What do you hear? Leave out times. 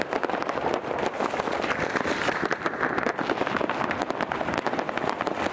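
Dense, unbroken crackle and bangs of many New Year's Eve fireworks and firecrackers going off at once.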